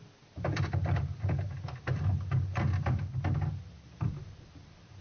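Glass bottles on a shelf being handled: a quick run of knocks and clatters for about three seconds, then one more knock.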